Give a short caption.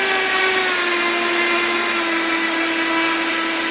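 RC airboat's motor and air propeller running with a steady whine.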